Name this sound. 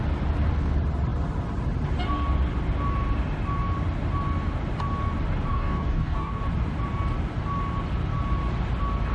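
reversing alarm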